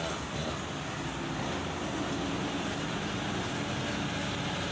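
A vehicle engine running steadily, mixed with street noise.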